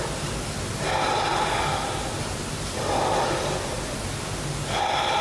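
A woman's quiet, slow breaths close to the microphone: three soft breaths about two seconds apart while she holds a yoga side stretch.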